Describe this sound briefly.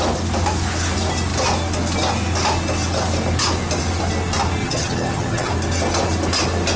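Chopped vegetables sizzling in hot oil in an iron wok while a metal ladle stirs them, scraping and clinking against the pan at irregular intervals. A steady low hum runs underneath.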